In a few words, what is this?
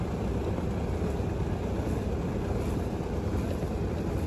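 mud motor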